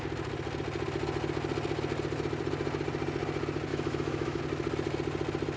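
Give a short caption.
Engine of a homemade circular saw rig running steadily with the blade spinning, ripping a very hard log.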